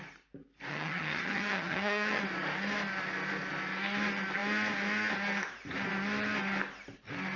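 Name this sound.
immersion blender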